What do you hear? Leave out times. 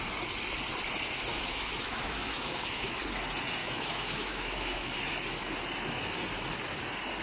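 Water spilling over the rim of a round, tiered stone fountain and splashing into its basin: a steady rush of water, with traffic noise in the background.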